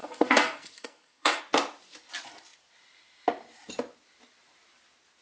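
Several sharp knocks and clatters of tools and wood being set down and handled on a workbench, unevenly spaced, stopping about three and a half seconds in.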